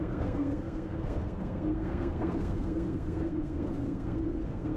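Cab noise of an EP1 electric locomotive under way: a steady rumble and hum, with the wheels knocking over rail joints a few times.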